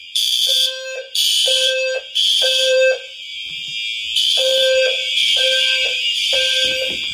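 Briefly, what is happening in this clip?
Fire alarm system in alarm after a System Sensor 2151 smoke detector is tripped. A low-frequency sounder gives a low tone in groups of three pulses.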